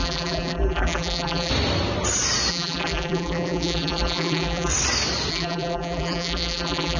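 A paper food-box forming machine running in steady cycles. Sharp mechanical clacks come between hisses of air that fall in pitch, one about every two and a half seconds.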